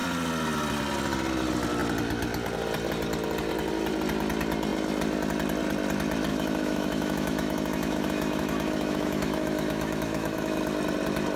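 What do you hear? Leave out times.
Vintage Solo 60135 chainsaw's 92 cc two-stroke engine running.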